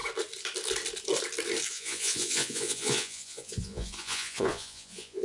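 Clear plastic wrap crinkling as it is peeled off a cardboard gift box, with irregular crackles throughout. Two dull knocks from the box being handled come about three and a half and four and a half seconds in.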